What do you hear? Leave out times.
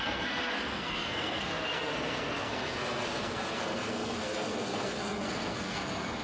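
Twin jet engines of an easyJet Airbus A320-family airliner at climb power as it departs and climbs away: a loud, steady jet noise with a high whine that slowly falls in pitch.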